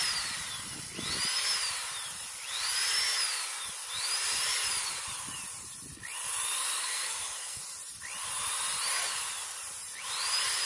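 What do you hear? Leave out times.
Corded electric drill boring holes through a thin plastic bottle for a crawfish trap.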